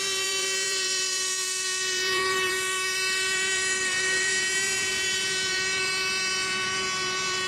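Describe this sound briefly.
High-revving motors of racing RC boats running flat out, a steady high-pitched whine with slight wavers in pitch.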